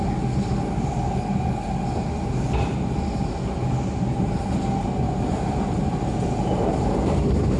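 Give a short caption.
Siemens C651 metro train with GTO-VVVF inverter drive running along the line, heard from inside the car.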